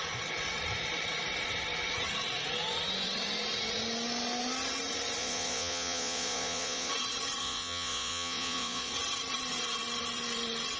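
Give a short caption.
Homemade table saw's DC 895 motor spinning a 6-inch circular saw blade with no load.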